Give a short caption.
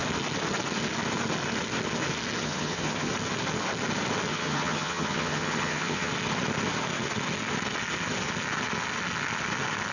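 Mascletà of firecracker chains and salutes going off in a rapid, dense barrage of bangs, merging into an unbroken rattle.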